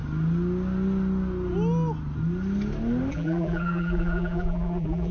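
Toyota A90 Supra's engine heard from inside the cabin, revving, dipping and then climbing to a high held pitch, with tyres squealing as in a burnout.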